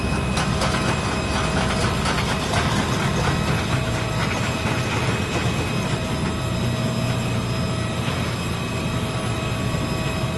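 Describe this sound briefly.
Jet airliner heard from inside the passenger cabin: the engines run with a steady whine.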